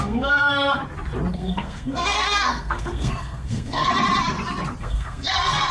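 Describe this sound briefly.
Goats bleating over and over, about ten calls, some long and wavering: the calls of goats in heat during mating.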